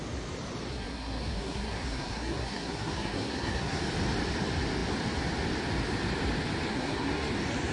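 Small waves breaking and washing up a sandy beach: a steady rushing noise that swells slightly about four seconds in.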